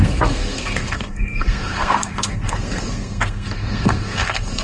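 Scattered light knocks, clicks and rustling of gear being handled and put into a car.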